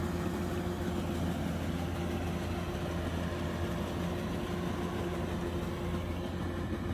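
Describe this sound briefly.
Kubota DC-105X combine harvester's diesel engine running steadily at a constant speed, with an even clatter of machinery over its low note.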